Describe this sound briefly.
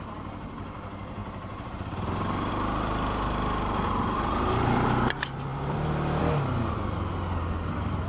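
Motorcycle engine running while the bike is ridden at low speed, its pitch rising and falling with throttle a few times, under steady road noise.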